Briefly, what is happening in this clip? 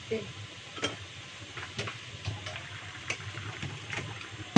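Scattered light clinks and taps of a plate and utensils being handled on a kitchen counter, over a faint steady hiss.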